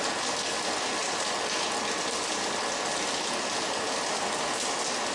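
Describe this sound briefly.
Steady rain falling on the station's platform canopy and track, a continuous hiss flecked with many small drip ticks, with a faint steady tone underneath.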